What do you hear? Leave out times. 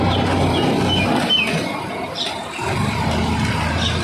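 Massey Ferguson tractor's diesel engine running as its hydraulic trolley tips out a load of soil.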